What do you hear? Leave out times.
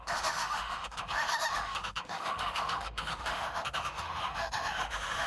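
A flock of white domestic geese honking, many calls overlapping with hardly a break.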